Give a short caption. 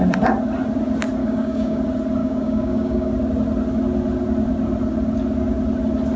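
Steady mechanical room hum, two fixed tones over a low rumble.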